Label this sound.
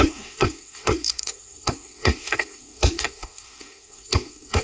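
chopping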